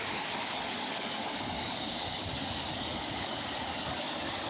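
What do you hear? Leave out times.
Canal water pouring out through a gate outlet and churning into the channel below: a steady, even rush of falling water.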